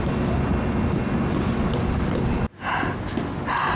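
A dense crackling, rustling noise that cuts off suddenly, then two loud breaths, a person panting after climbing stairs.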